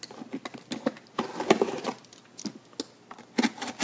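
A utility knife cutting the tape on a cardboard box: irregular light scratches and clicks.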